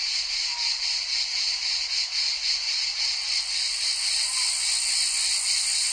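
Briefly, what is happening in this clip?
A chorus of cicadas making a dense, steady high-pitched buzz with a fine pulsing texture.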